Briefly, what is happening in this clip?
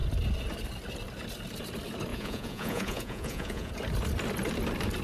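Carriage cart rolling over dirt, its wheels and frame rattling steadily with many small clicks, over a low rumble of wind.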